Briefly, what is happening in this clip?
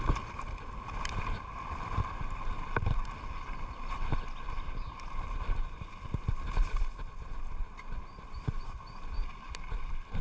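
Electric mountain bike riding fast down a rough dirt trail: a continuous low rumble of tyres and air over the camera, with frequent knocks and rattles as the bike hits bumps, and a faint steady whine underneath.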